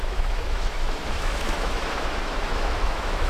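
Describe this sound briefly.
Sea surf washing against a rocky shore.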